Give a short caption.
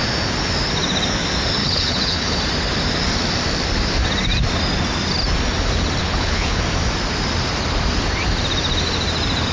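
X400 quadcopter's electric motors and propellers whining high and wavering as it flies at a distance.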